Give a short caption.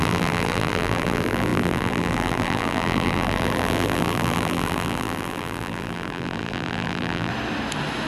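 Heavy vehicles passing in the street.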